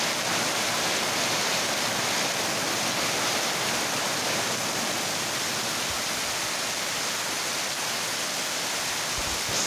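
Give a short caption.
Heavy tropical rain falling.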